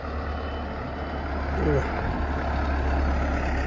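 Road traffic at night: a car's engine and tyres making a steady low rumble as it passes close by, a little louder from about two seconds in.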